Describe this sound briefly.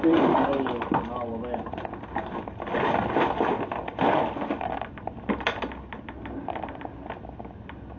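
Indistinct, muffled talk, with scattered clicks, knocks and crunches from footsteps and hands moving through debris in a cluttered room.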